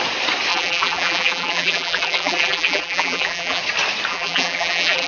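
Steady patter of water, with many small clicks and knocks scattered through it.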